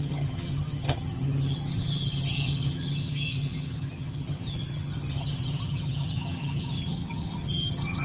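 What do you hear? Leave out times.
Several wild birds calling: short chirps, quick sweeps and rapid trills, over a steady low hum.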